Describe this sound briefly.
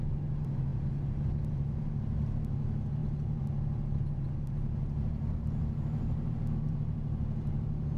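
A Mitsubishi Fuso truck's diesel engine running steadily, heard from inside the cab as the truck drives along, a constant low drone.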